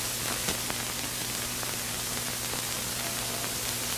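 Surface noise of an old film soundtrack: a steady hiss with a low hum under it and a few faint clicks.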